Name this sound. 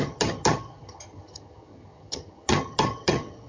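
hammer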